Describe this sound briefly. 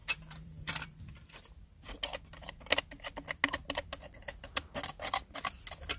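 Small rocks and gravel clicking and scraping as a hand pick and gloved fingers dig into rocky dirt.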